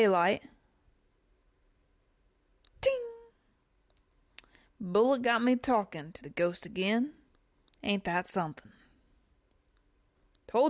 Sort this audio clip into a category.
Speech > Solo speech